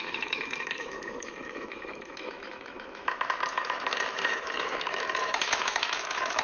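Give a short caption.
Marbles rolling down a wooden track and clicking off wooden dowel pegs.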